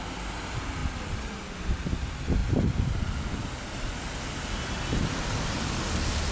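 Street ambience beside a wet road: a steady hiss of traffic, with gusts of wind buffeting the microphone in low rumbles, strongest about two and a half seconds in.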